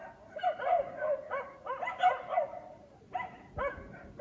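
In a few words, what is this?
dog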